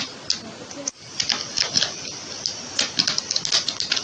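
Keys of a Collège 2D+ scientific calculator being pressed one after another: a run of soft, sharp clicks, several a second, with a short pause about a second in.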